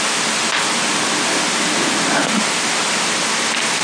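Steady hiss of background noise in a pause between speech, with one short click about three-quarters of a second in and two fainter ticks later.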